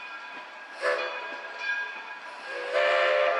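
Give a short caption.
Open passenger coaches of a steam train rolling past, their wheels clicking over the rail joints. As the train moves away, the Edison steam locomotive's bell rings steadily and its steam whistle gives four blasts, long, long, short, long: the grade-crossing signal.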